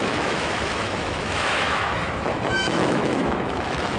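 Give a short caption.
Fireworks display: a dense, continuous run of bursts and crackling that blurs into one steady rumble.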